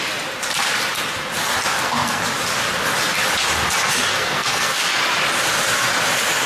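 Ice hockey arena noise during a game: a steady rush of crowd and rink sound with a few scattered knocks and thuds.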